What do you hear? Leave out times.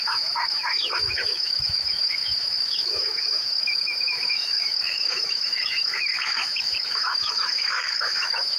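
Crickets and cicadas chirping in a steady, high-pitched field chorus with a gentle pulse. Scattered quick bird chirps come and go over it.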